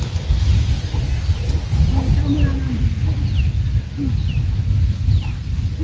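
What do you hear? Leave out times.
A bird calling outdoors.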